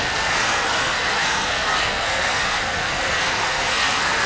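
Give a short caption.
Firefly Alpha rocket stage firing its engines in a static hotfire acceptance test: loud, steady rocket exhaust noise without a break.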